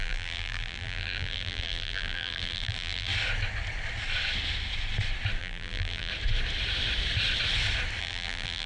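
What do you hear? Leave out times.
Skis running over snow: a steady hiss with low wind rumble on the camera's microphone and a few scattered clicks.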